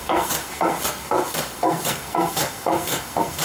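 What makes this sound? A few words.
hand plane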